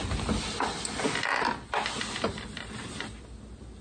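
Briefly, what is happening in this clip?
Steel pliers clicking and scraping against the blower engine's metal parts while working the kill wire off the ignition module.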